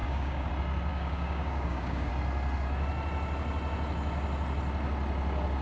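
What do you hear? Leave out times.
Truck-mounted Prentice knuckle-boom log loader at work: the truck's diesel engine runs steadily under a whine from the hydraulics.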